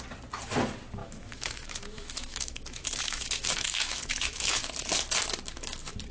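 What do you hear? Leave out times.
Plastic wrapping and a trading-card pack wrapper crinkling and tearing as they are ripped open by hand.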